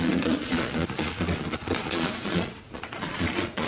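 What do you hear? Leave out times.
Scissors cutting the packing tape on a cardboard shipping box, with a run of irregular scrapes and knocks from the blades and cardboard.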